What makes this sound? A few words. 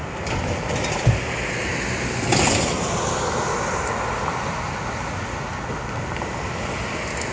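traffic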